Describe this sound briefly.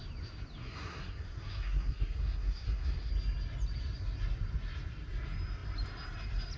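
Distant whine of an HSDJETS 105 mm electric ducted-fan F-16 jet in flight, over a steady low rumble.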